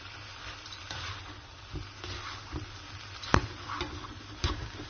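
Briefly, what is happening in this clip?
Fried rice with peas and carrots being stir-fried in a nonstick pan: light sizzling, with the plastic slotted spatula scraping and tapping against the pan as the rice is turned, and a few sharper knocks among them.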